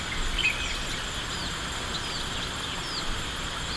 新興橋, 紹雅產業道路 Daren Township - On the bridge
On the bridge, Bird sound, Stream sound
Binaural recordings, Sony PCM D100+ Soundman OKM II